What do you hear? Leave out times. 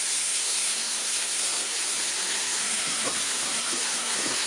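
Steady furniture-factory machinery noise.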